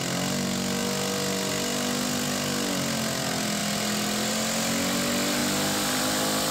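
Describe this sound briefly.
Modified garden pulling tractor's engine running loud at high revs under heavy load as it pulls a weight-transfer sled.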